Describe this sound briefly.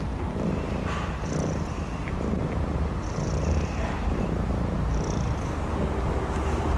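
A six-month-old Maine Coon kitten purring steadily as it is licked and groomed.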